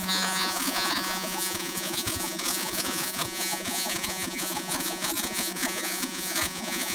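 Titan electric pressure washer running under load, its motor and pump humming steadily under the hiss of the water jet spraying onto a plastic sun lounger. The motor note slides lower just after the start, holds steady, and cuts off near the end as spraying stops.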